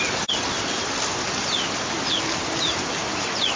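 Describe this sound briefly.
Water pouring from a spout and splashing onto a stone slab and over leafy greens as they are rinsed by hand.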